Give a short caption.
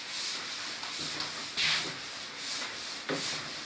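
A cloth wiping a chalkboard in repeated back-and-forth strokes, a dry scrubbing rub.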